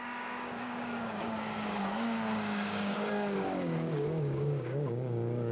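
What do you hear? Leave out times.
Renault Clio RS N3 rally cars at speed on a tarmac stage: the engine revs up and drops back again and again through gear changes and braking for corners, with some tyre squeal.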